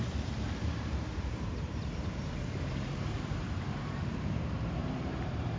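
Road traffic: a line of cars driving past, a steady mix of engine hum and tyre noise on the road.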